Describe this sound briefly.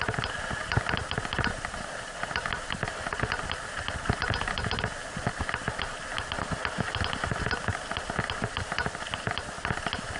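A bicycle and its mounted camera rattling over a rough, leaf-covered dirt forest track: a dense, irregular run of knocks and clicks with no break.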